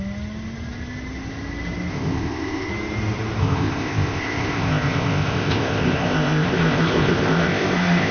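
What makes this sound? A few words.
electric fan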